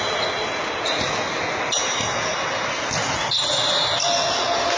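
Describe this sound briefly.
A basketball bouncing on a hard gym floor a few times at uneven intervals, each bounce with a short high ring, over steady hall noise.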